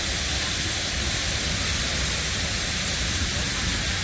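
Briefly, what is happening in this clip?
Steady rushing outdoor noise with wind buffeting the microphone.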